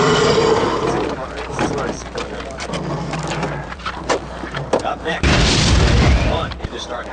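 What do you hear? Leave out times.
Voices and crowd noise around a four-man bobsled finishing its run on the ice track.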